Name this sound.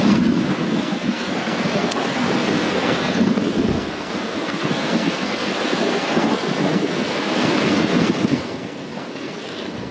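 rapids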